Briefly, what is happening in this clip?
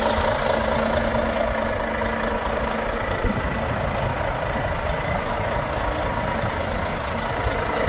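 Volvo FH 540 truck's 13-litre straight-six diesel idling steadily.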